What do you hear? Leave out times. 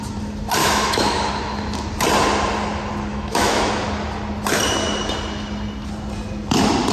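Badminton rally: a string of sharp racket hits on the shuttlecock at irregular intervals, each echoing in the large sports hall, with players' voices between them.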